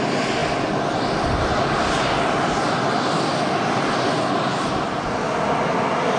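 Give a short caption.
Bombardier Challenger 604's tail-mounted General Electric CF34-3B turbofan engines idling steadily with the jet parked.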